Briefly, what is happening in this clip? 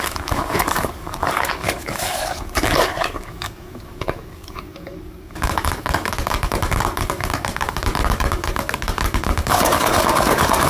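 Plastic packaging crinkling and rustling as it is handled, in several bouts with short pauses between them.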